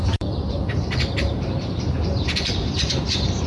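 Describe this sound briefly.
Small birds chirping in the background.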